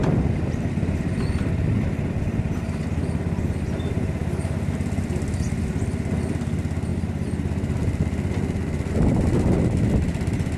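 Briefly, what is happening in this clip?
Ride-on miniature railway train running along its track: a steady rumble from the locomotive and the cars' wheels on the rails, swelling louder a few times along the way.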